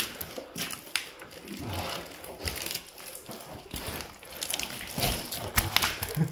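Footsteps scuffing and crunching over loose dirt and rubble, with clothing and gear rustling close to the microphone: an irregular run of small clicks and crackles.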